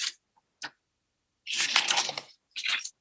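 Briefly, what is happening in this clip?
About a dozen short, scratchy handling noises, scuffs and rustles picked up by a video-call microphone, with dead silence between them.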